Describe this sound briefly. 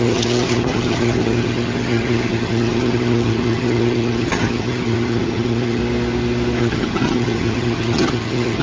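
Scissors cutting through paper, with scattered snips and clicks, over a steady background hum.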